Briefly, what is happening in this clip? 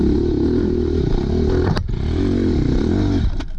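Dirt bike's single-cylinder four-stroke engine running at varying revs, rising and falling with the throttle on a slow, rough single-track.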